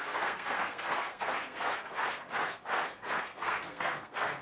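Audience applause that, about a second in, turns into rhythmic clapping in unison, about two and a half claps a second.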